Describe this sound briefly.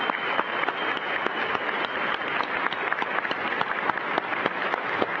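Audience and people on stage applauding: a steady wash of many hands clapping, with sharp individual claps standing out.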